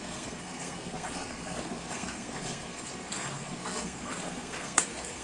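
Milk heating to a foaming boil in an aluminium kadai, stirred with a metal ladle: a steady hiss with scattered light ticks and taps, and one sharper click about four and a half seconds in.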